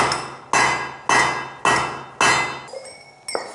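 Hand hammer striking a dome-shaped top tool set on a glowing iron disc on the anvil: six ringing metal blows about half a second apart, each fading before the next, as the hot iron is dished into the bell of a doorbell. Near the end there is a faint hiss as the hot iron is quenched in a wooden water tub.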